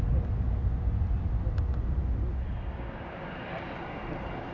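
Jet airliner engines rumbling. The low rumble fades about three seconds in while a higher-pitched hiss builds toward the end.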